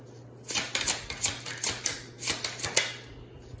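Tarot cards being handled: a quick run of crisp clicks and flicks, starting nearly a second in and lasting about three seconds.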